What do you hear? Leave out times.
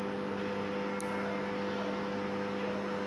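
Steady electrical hum of a battery charger charging locomotive batteries: an even drone made of a few fixed tones.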